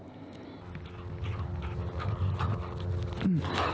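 A dog vocalizing: a long, steady low call that grows louder and drops in pitch near the end, followed by a brief rustle of movement.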